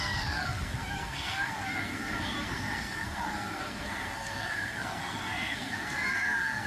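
A distant flock of large waterbirds calling, many overlapping calls at once, faint.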